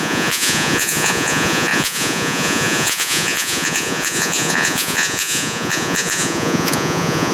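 Black Cat Kaboodle fountain firework burning, its spray of sparks giving a steady hiss with irregular sharp crackling pops. The pops thin out near the end.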